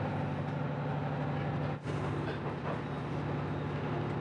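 Resort Shirakami 'Buna' HB-E300 hybrid train under way, heard from inside the passenger car: a steady low hum from the running train over a rushing rail and wheel noise. The sound dips briefly about two seconds in, then carries on as before.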